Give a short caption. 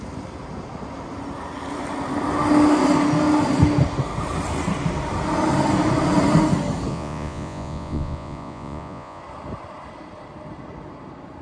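NGT DX DD low-floor articulated tram passing close by on its rails.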